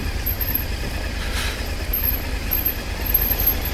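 Motorcycle engine running steadily as the bike rolls slowly, heard from the rider's seat, with a constant low rumble underneath.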